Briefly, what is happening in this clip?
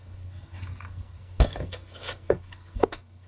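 Clear plastic container handled right up against the microphone: several sharp knocks.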